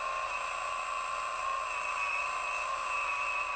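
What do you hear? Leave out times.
Radio-controlled model Komatsu hydraulic excavator whining steadily as its pump drives the boom, arm and bucket while digging, the pitch wavering slightly as it works.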